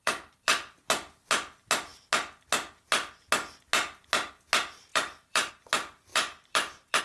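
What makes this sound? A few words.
hammer on anvil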